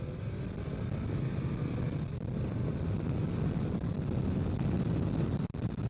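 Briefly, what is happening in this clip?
BMW K1200 motorcycle's inline-four engine accelerating hard.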